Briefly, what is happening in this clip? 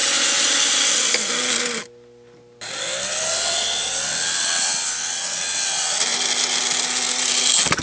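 Lindberg HO switcher locomotive's electric motor and belt-and-gear drive running with a loud whirring grind; the motor bearings are worn out.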